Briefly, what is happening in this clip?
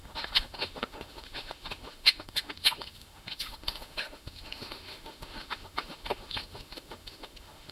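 Close-miked eating of wide, slippery noodles.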